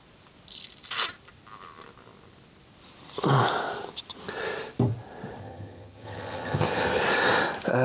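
Handling noises in a workshop: a clear plastic plate is lifted off the oil-filled combustion chamber of a motorcycle cylinder head, with a sharp knock about four and a half seconds in, then louder rustling and bumps near the end.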